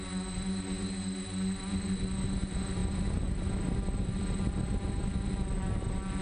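DJI F450 quadcopter's motors and propellers buzzing steadily in flight, heard close from its onboard camera, with a thin high whine over the buzz. A rougher low rumble joins in the middle and fades again.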